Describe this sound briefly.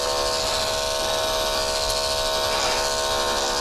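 Corded electric dog clippers running with a steady buzz while shaving down a Bichon Frise's matted coat close to the skin.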